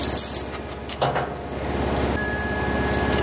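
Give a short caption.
Heavy steel chain clinking and rattling as it is drawn tight and wraps around a steel fence post.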